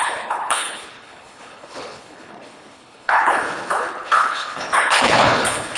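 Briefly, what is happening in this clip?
Table tennis ball clicking.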